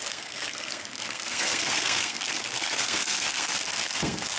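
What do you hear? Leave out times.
Clear plastic bag crinkling and rustling as it is handled and pulled off a sewing machine, in irregular swells, with a few knocks among it.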